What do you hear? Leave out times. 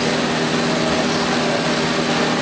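CNC router spindle running steadily while its bit cuts into a wooden board, a constant machine hum with a cutting hiss that swells and fades as the bit works.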